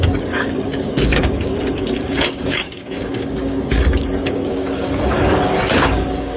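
Keys jangling and metal clicks as the lock of a glass shop door is worked by hand. A sharp click comes about five and a half seconds in. A steady low hum runs underneath.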